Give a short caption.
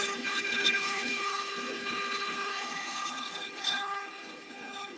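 A CNC router's spindle running with a steady whine while its bit carves a wooden workpiece turning on the rotary axis. A rasping cutting noise rises and falls over the whine, with scattered ticks.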